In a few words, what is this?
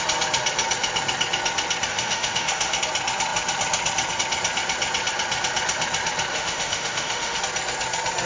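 air compressor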